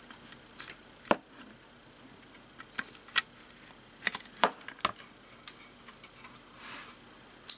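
Scattered plastic and metal clicks and knocks as a 3.5-inch SATA hard drive is pushed into a USB hard-drive adapter's connector and handled on the desk, the loudest about a second in and twice around four and a half seconds in, with a brief rubbing sound near the end.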